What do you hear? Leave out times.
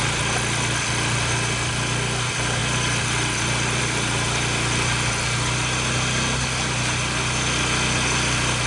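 ATV engine running steadily while riding along a dirt trail, heard from on board.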